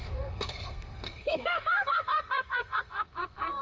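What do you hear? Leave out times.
Women laughing loudly.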